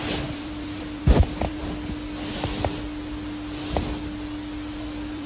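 A steady low hum with a few dull thumps, the loudest about a second in, and a few faint clicks.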